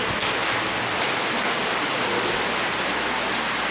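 A steady, even hiss of background noise with no speech.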